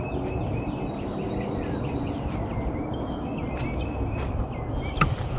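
Small birds chirping in quick repeated series over a steady low background rumble, with a couple of sharp clicks near the end.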